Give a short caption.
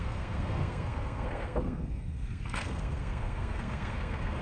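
Wind buffeting the microphone of a mountain bike rider's camera at speed down a dirt jump line, with the tyres rolling on packed dirt.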